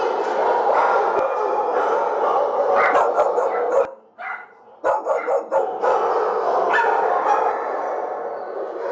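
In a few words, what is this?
dogs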